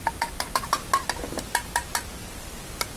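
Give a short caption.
A 100-yen coin tapping on a Sakuma Drops metal tin: sharp metallic clicks in irregular runs.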